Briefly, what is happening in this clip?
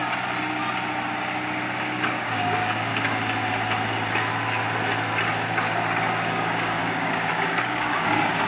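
Diesel engine of a Kobelco SK03 excavator running steadily as the machine tracks down off a trailer's ramps and away.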